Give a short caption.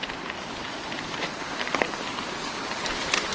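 Steady rushing of a mountain stream.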